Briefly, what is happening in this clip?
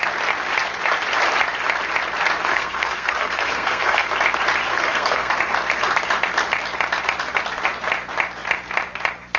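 Audience applause.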